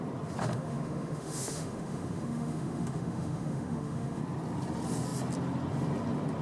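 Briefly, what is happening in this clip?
Car driving at low speed, heard from inside the cabin: a steady engine and road hum, with a few brief hissing swells over it.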